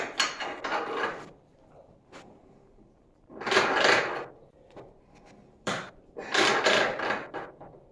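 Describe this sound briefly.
A wrench turning threaded stainless steel pipe fittings tight.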